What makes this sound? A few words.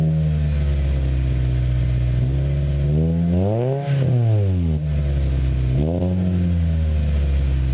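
car exhaust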